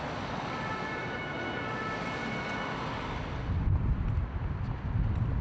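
City street traffic noise, with a heavy truck passing close by and a few steady high tones over it. About three and a half seconds in, the sound changes to uneven low rumbling.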